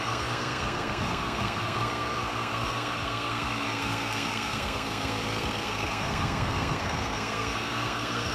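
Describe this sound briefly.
Paramotor's two-stroke engine and propeller running steadily in flight, its pitch rising and falling slightly with the throttle.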